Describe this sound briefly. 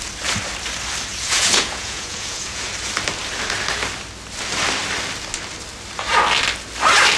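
Wedding gown fabric rustling and swishing as the dress is taken off, in several swishes.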